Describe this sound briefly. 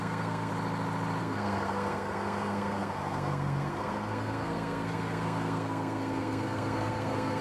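The engine powering a belt-driven circular sawmill runs loudly as the big saw blade comes up to speed.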